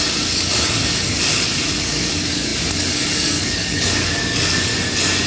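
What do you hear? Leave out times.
Stick-welding arc crackling and hissing steadily as an electrode burns along a steel joint, over a steady low hum.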